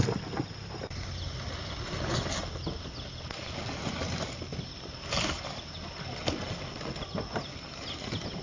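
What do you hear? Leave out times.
Dried corn cobs knocking against each other and the bamboo platform as they are spread by hand.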